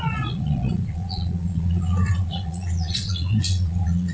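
Close-up mukbang eating sounds: chewing and wet lip smacks as food is eaten by hand, heard as scattered sharp clicks over a steady low hum. A short, high squeak that falls in pitch sounds at the very start.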